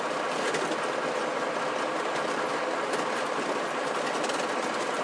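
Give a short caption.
Locomotive running steadily, heard from inside the cab: an even, unbroken engine drone with a few faint clicks.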